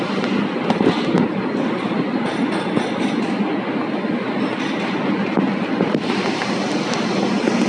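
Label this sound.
workshop ambience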